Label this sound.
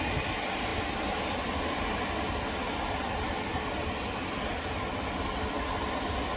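jet engine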